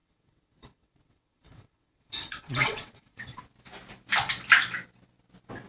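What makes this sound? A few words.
sink water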